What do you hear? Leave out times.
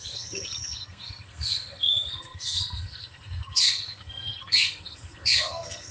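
Several small birds chirping and calling.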